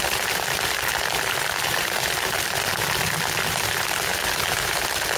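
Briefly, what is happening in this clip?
Steady rain falling on leaves: an even hiss dotted with many small drop hits.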